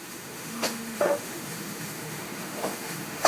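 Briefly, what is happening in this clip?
Stir-frying in a Chinese wok: food sizzling with a steady hiss, broken by sharp metallic clangs of the ladle striking the wok, about ten of them at uneven intervals.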